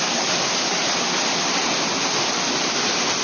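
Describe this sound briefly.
Waterfall rushing steadily: water pouring over rock into a pool, a constant even roar of falling water.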